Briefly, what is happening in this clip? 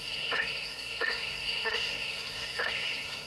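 Night-time rainforest chorus of frogs and insects.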